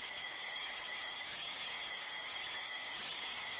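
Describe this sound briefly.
A loud, steady high-pitched whine over a constant hiss, unchanging throughout.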